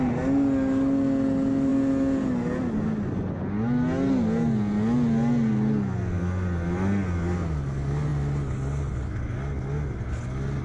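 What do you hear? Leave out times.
Snowmobile engine running under load in deep powder, its pitch rising and falling again and again as the throttle is worked.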